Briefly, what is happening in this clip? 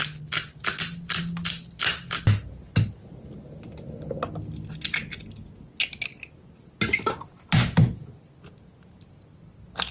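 Kitchen prep sounds: a metal spoon clinking and scraping in a bowl while sliced chicken is stirred with seasoning and eggs, with a few sharper knocks along the way.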